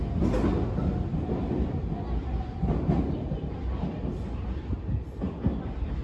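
Electric train running along the platform: a steady low rumble with wheel clatter over the rails, swelling a few times.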